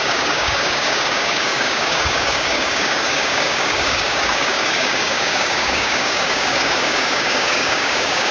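Small waterfall: a shallow stream cascading down a rocky channel into a pond, a steady rush of falling water.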